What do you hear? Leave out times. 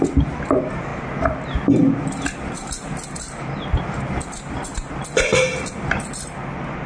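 Wooden rolling pin rolling chapati dough on a wooden board, with irregular knocks of the pin against the board and light clinking of glass bangles on the wrist, over a steady low hum.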